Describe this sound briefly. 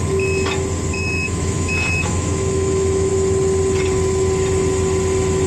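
Takeuchi compact track loader's diesel engine running steadily under load while its Atom Splitter screw cone bores into and splits sweet gum logs.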